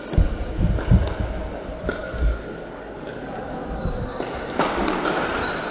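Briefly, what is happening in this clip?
Pickleball play in a sports hall: sharp pops of paddles striking the plastic ball, with dull thumps and brief high squeaks mixed in, echoing off the hall.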